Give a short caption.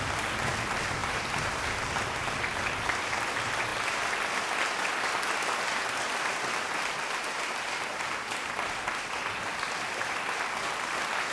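Large audience applauding steadily and at length.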